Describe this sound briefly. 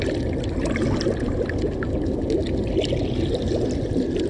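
Muffled underwater sound through a camera's waterproof housing: a continuous wash of moving seawater, dotted with many small clicks and crackles.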